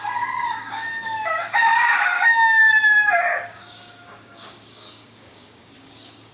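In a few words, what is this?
rooster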